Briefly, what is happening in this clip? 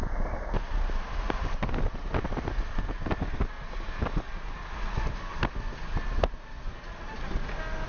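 Wind buffeting the microphone in gusty thumps over the low rumble of a moving car.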